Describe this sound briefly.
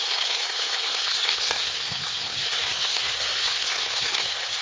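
Chicken pieces sizzling steadily in hot oil in a saj pan.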